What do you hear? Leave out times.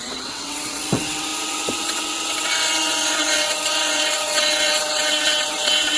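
Handheld variable-speed rotary tool (Dremel-type) spinning up and running at a steady whine while grinding out the bottom-metal inlet of a Bell and Carlson composite rifle stock, widening it for larger bottom metal.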